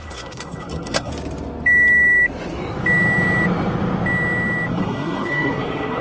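Key clicking in a Toyota Camry's ignition, then a dashboard warning chime beeping four times about a second apart, the last beep faintest. Under the beeps the engine starts and idles.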